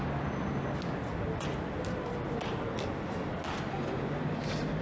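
Footsteps on paving stones: a row of sharp taps and scuffs about every half second, over steady street hum.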